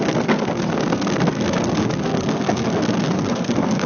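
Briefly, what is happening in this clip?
Steady rush of wind over the microphone during a fast road-bike descent, with brief louder gusts now and then.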